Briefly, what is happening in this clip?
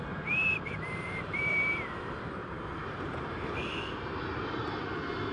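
Road traffic with cars and buses going by.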